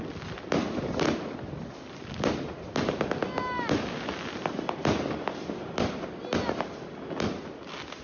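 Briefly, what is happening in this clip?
Fireworks going off: a dense, continuous run of bangs and crackles, with voices calling out in short rising-and-falling shouts between them.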